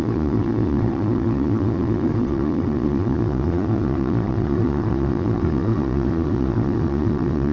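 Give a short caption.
Steady electric hum of aquarium equipment, holding a few fixed pitches with a low, even rush beneath, unchanging throughout.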